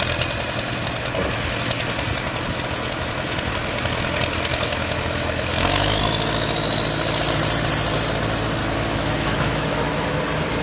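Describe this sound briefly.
Four-cylinder Cat diesel engine of a Cat 955 crawler track loader running steadily as the machine is worked.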